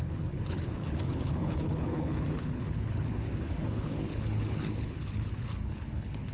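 Clear plastic toy packaging crinkling and rustling as it is pulled open by hand, with small irregular crackles and clicks, over a steady low rumble.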